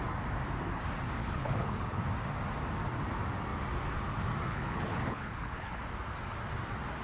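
Steady outdoor background rumble and hiss, with a faint click just after the start; it drops a little in level about five seconds in.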